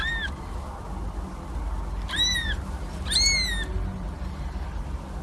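Newborn kitten mewing three times, short thin high-pitched mews that each rise and fall, over a low steady hum.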